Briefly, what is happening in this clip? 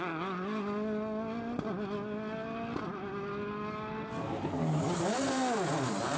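Citroën DS3 RRC rally car's turbocharged 1.6-litre four-cylinder engine at full throttle, revs climbing through several quick upshifts.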